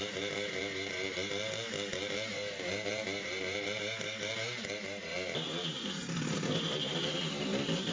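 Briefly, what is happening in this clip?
Petrol chainsaw running under load as it cuts into a large log, its engine pitch wavering up and down as the chain bites.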